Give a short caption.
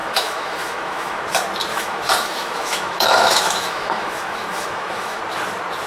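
A spoon scrapes and clinks irregularly against a stainless steel bowl as it stirs a dry, crumbly flour mix.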